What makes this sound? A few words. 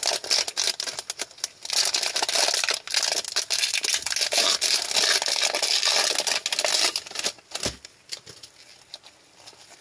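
foil wrapper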